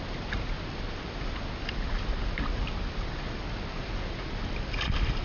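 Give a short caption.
Sea water lapping against a plastic kayak hull under a low rumble.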